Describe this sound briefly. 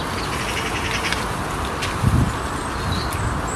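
Bramley apples being picked off the tree into a plastic carrier bag.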